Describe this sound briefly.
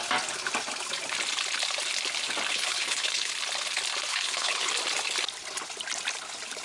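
Water splashing and trickling in a basin as duck eggs are washed and scrubbed by hand.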